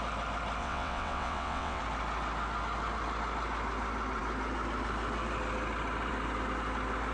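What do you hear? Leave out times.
Fire truck's Caterpillar diesel engine idling steadily.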